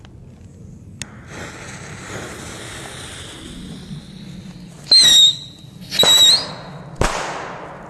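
Small stick rockets launching one after the other, each with a loud shrill whistling screech, about a second apart. A sharp bang with an echoing tail follows near the end as one bursts.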